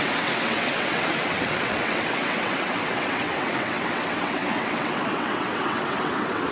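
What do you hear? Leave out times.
Rain-swollen, muddy river rushing fast in flood.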